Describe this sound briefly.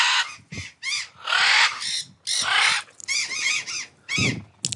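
Parrots squawking, macaws among them.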